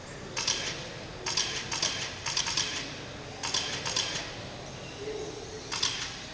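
Radio-controlled F1 race cars lapping the track, heard as short bursts of hissing noise, several in quick succession, as they pass close by, over a steady background hum of the hall.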